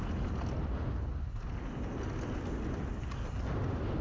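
Mountain bike riding down a bike-park trail: steady wind rumble on the camera microphone mixed with tyre noise on the dirt, with a few small knocks and rattles from the bike.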